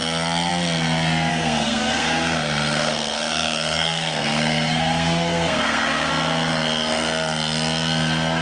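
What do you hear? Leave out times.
Radio-controlled aerobatic model plane's engine running hard, its pitch wavering up and down as the throttle is worked to hold the plane hanging nose-up on its propeller.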